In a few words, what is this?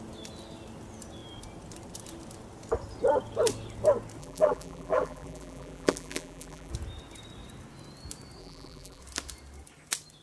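birds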